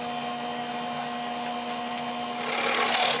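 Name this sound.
drill press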